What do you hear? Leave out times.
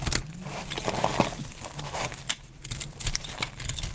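Snap-off utility knife blade cutting into a block of dry, crumbly soap, with dense crackling and crunching as chunks and flakes break away.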